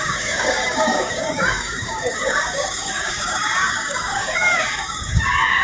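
A steady hiss with many short, high chirps and squeaks over it; the chirps come thicker and louder near the end.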